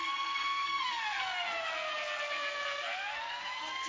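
A siren sound: a steady pitched wail held for about a second, then sliding down by nearly an octave over about two seconds and climbing back up near the end.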